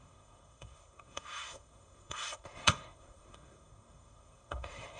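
A clear plastic stamping block rubbed and pressed over cardstock by hand: faint scraping rubs and a few light taps, with one sharper click about three seconds in.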